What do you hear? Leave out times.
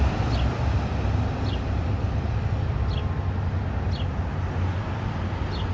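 A 2023 IC CE school bus heard from inside the cabin while driving.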